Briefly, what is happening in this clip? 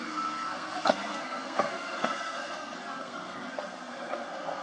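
Diesel engines of an SDLG wheel loader and a dump truck running steadily while the truck's bed is raised to tip its load.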